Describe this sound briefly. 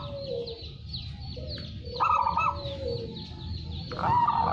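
Zebra dove (perkutut) singing.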